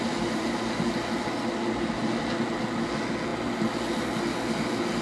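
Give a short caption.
Hakko fume extractor fan running with a steady whirring rush of air and a low hum, drawing off the flux smoke from hot air desoldering.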